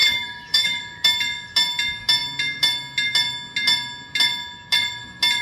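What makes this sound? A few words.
crossing bell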